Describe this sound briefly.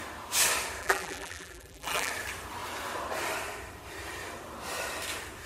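A man breathing hard as he recovers from a hard interval on a rowing machine.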